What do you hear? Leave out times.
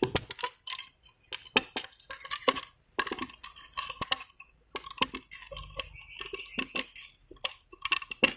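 A pisau raut carving knife cutting through a thin bamboo stick.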